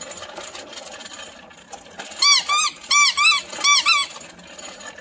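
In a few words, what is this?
bicycle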